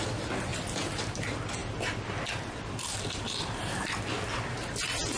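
Close-up eating sounds: biting into and chewing a fried pork egg roll (lumpia), heard as a string of short mouth clicks and smacks about every half second, with a small cluster near the end.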